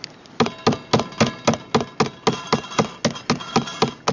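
Back of a kitchen knife repeatedly striking a wrapped white chocolate bar on a wooden cutting board to crush it: a rapid, even run of knocks, about four a second, starting about half a second in.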